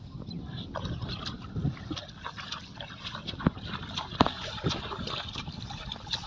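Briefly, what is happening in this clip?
Feet wading and a multi-pronged fishing spear (teta) jabbing into shallow muddy water, giving irregular splashes and sloshing.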